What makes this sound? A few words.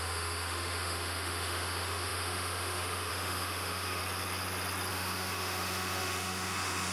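tractor engine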